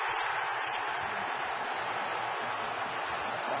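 Football stadium crowd cheering a goal for the home side: a loud, steady wash of many voices.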